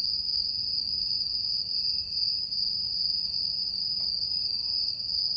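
Crickets chirring in a faint, steady high-pitched drone, with a few faint small clicks.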